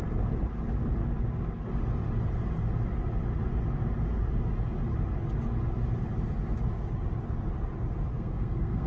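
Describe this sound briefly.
Car driving on a narrow country road, heard from inside the cabin: a steady low rumble of engine and tyre noise.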